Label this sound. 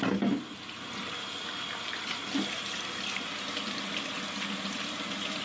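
water tap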